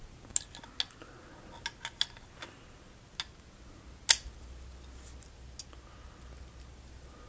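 Scattered small metallic clicks and taps as a stainless Ruger Single-Six revolver's .22 Magnum cylinder is handled and fitted into the frame, with one sharper click a little past four seconds in.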